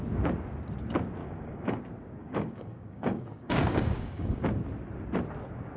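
Ceremonial salute cannons firing: sharp reports about every two-thirds of a second, each with an echoing tail, and one much heavier boom with a long rolling echo about three and a half seconds in.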